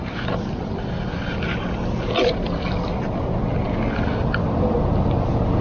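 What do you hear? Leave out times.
Steady low hum of a boat motor that slowly grows louder.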